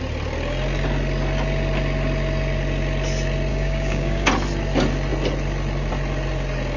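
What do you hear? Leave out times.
Bobcat digger's diesel engine running.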